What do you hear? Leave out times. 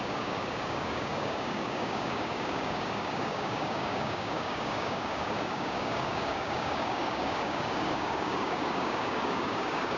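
Rocky mountain stream rushing over boulders in white-water rapids.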